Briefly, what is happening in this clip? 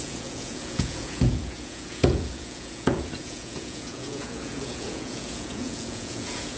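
Water spraying from a hose onto a fish and a plastic cutting board while it is scaled and cleaned with a knife, a steady hiss.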